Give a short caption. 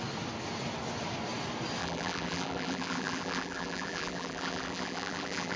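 V-22 Osprey tiltrotor running on the ground.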